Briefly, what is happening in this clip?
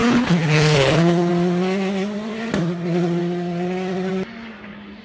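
Hyundai i20 R5 rally car's turbocharged four-cylinder engine pulling hard on gravel.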